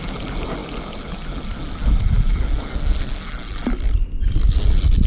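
Spinning reel being cranked, its gears and rotor whirring with a fine ratchet-like clicking as line is wound in. Low bumps and rumble come in near the end.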